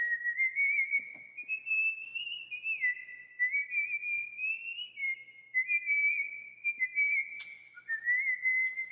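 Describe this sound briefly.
A person whistling a tune, one note at a time, with slides up and down between notes.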